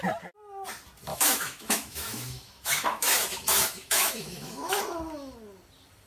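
A kitten vocalising at a dog: several short breathy bursts, then one falling meow about five seconds in.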